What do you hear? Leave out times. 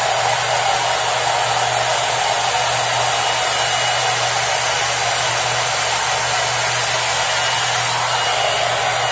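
Hot air brush (round-brush hair dryer) blowing steadily as it is drawn through a section of damp hair, with a thin high whine that comes and goes.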